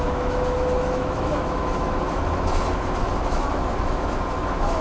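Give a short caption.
Ride inside a moving bus: a steady engine and road rumble under a held, even whine, with an occasional rattle or click from the body.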